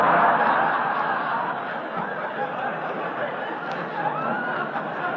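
Studio audience laughing, loudest right at the start and slowly dying down, heard through the narrow, thin sound of a 1942 radio broadcast recording.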